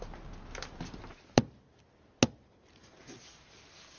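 Two sharp knocks a little under a second apart, each short with no ringing after.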